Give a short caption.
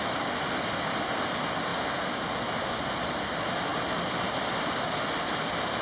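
The Falls of Falloch, a waterfall dropping over a rock ledge into a pool, rushing with an even, unbroken roar of falling water.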